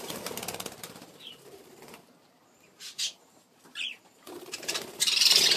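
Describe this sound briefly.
Budgerigars fluttering their wings in irregular bursts, with short high chirps in between.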